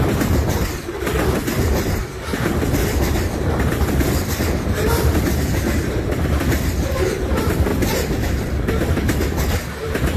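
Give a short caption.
Tank cars of a freight oil train rolling past: a loud, steady rumble of steel wheels on rail with repeated clickety-clack of the wheels over the track.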